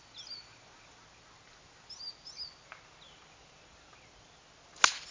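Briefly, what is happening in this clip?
Small birds chirping in short repeated calls.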